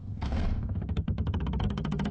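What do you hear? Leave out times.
A wooden door's bolt scraping briefly.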